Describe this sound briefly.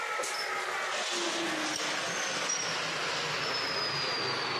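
Drill press spinning a cutter against a steel pin held by hand, shaving off metal: a steady metal-cutting rasp with a thin high whine that slowly falls in pitch.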